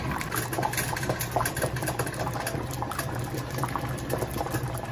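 Thick pumpkin soup simmering in a large pot, bubbling with many small irregular pops as it reduces and thickens on lowered heat.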